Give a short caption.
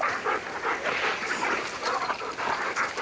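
Dogs panting close to the microphone, with many short irregular noises as they jostle around.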